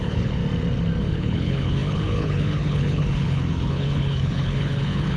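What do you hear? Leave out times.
ATV engine running steadily at low revs, heard from the rider's seat.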